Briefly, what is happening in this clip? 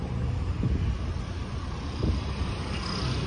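Road traffic passing close by: car and motorcycle engines running, a steady low rumble of engines and tyres.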